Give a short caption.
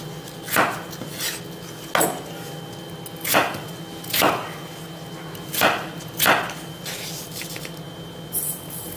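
Chef's knife cutting peeled raw potatoes on a wooden cutting board.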